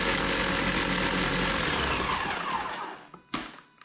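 Electric blending appliance's motor running at speed as it purées chimichurri, then switched off about three seconds in, its pitch falling as it spins down. A single sharp click follows.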